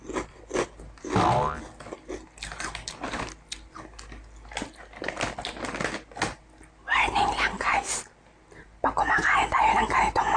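Close-miked crunching and chewing of Chicharron ni Mang Juan snack pieces, a string of short crisp crunches. A little past the middle, the foil-lined snack bag crinkles as a hand reaches in. Near the end a voice speaks softly.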